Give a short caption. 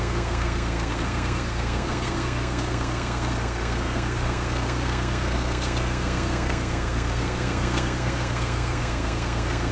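Small off-road utility vehicle's engine running steadily while driving across a grass field, with a strong low hum and rattling ride noise.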